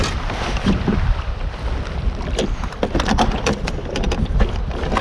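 Wind rumbling on the microphone in an open boat, with scattered light clicks and knocks as a caught perch is handled on a fish measuring board.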